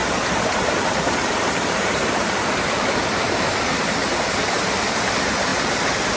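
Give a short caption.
Rocky mountain stream rushing over small cascades below a waterfall: a steady, even rush of water.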